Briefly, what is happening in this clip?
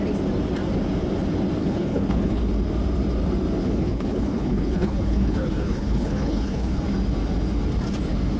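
Steady cabin noise of a Southwest Airlines Boeing 737 taxiing after landing, its jet engines at low power, heard from inside the cabin.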